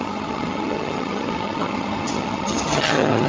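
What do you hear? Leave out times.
Lift car of a 1929 Titan elevator, modernised by KONE, travelling down.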